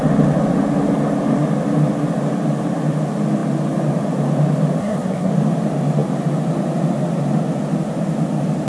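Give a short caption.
Heavy delivery truck's engine running and fading as it drives away, leaving a fainter steady rumble.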